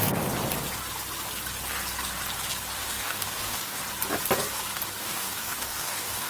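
Eggs sizzling on the hot enamel-coated griddle plate of a Weber Q gas grill: a steady fine crackle and spitting, with a couple of louder pops about four seconds in.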